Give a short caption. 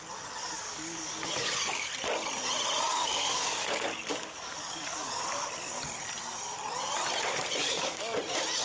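Radio-controlled monster truck driving and jumping, with repeated sharp knocks and thuds as it lands and hits ramps, over spectators' background chatter.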